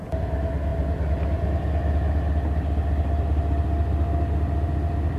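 Steady low vehicle rumble that comes in abruptly with a click less than half a second in, with a faint steady hum riding above it.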